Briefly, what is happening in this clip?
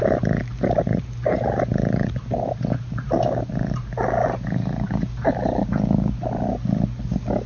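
Orange tabby kitten purring steadily while being stroked.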